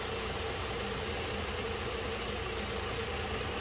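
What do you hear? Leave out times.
Vertical mill running steadily while grinding alkaline batteries, its shredded output and black-mass dust pouring into a collection drum.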